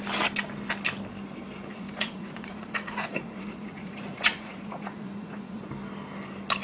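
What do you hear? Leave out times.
Close-miked chewing: a person eating, with scattered, irregular crunches and moist mouth clicks, over a steady low electrical hum.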